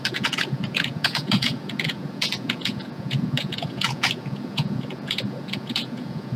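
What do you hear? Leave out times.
Typing on a computer keyboard: quick runs of keystrokes broken by short pauses.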